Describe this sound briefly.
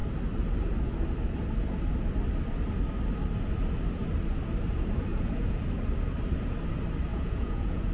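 Electric local train running.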